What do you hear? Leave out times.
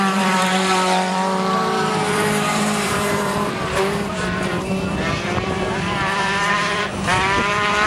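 Folkrace cars' engines revving hard as they race round the track, several engine notes rising and falling as they accelerate and shift.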